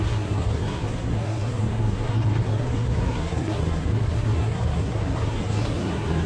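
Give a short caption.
Bay boat's outboard motor running steadily at low speed, a constant low hum, with wind on the microphone and water noise around the hull.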